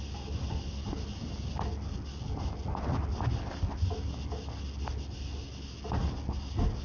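Scratchy rustling and scattered light clicks of a phone rubbing against hair and bedding at close range, the sharpest click about one and a half seconds in, over a steady low hum.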